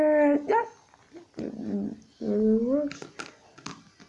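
A child's voice making dog-like whining noises. One long wavering whine stops about half a second in, then short whimpers and yelps follow, and two sharp clicks come near the end.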